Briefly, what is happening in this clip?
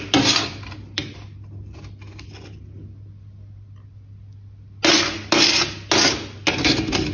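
Metal spoon scraping rice off the bottom of a paella pan.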